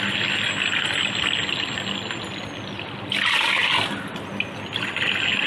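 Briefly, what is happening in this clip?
Water poured from a plastic jug into a plastic measuring cup, cup after cup, each cupful tipped into a rice cooker pot of rice and spices.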